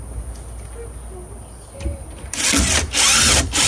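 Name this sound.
cordless drill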